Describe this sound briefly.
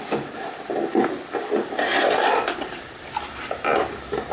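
Cardboard box being opened by hand: flaps lifted and folded back, with irregular rubbing and scraping of cardboard and a few sharp taps.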